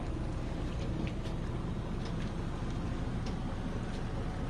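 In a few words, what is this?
boat engine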